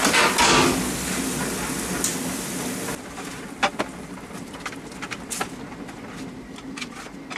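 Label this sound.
baking tray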